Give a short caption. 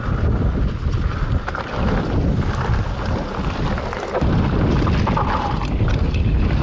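Wind buffeting an action camera's microphone during a mountain-bike ride, a steady low rumble with a few sharp knocks from the bike over rough ground.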